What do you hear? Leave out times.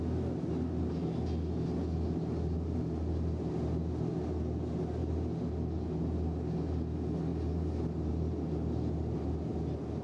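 Boat engine running steadily at cruising speed, a continuous low drone, with wind buffeting the microphone and the rush of the wake.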